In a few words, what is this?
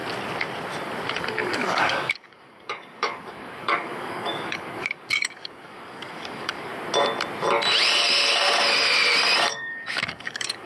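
drill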